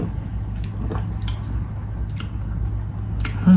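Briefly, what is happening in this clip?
Mouth and swallowing sounds of someone drinking a ginger shot.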